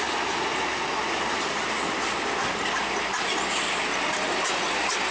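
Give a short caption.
Hino box truck passing close on a hairpin bend, a steady rushing noise of engine and tyres.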